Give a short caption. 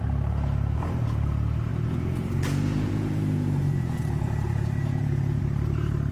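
BMW 435i's turbocharged straight-six running through an exhaust with a catless downpipe.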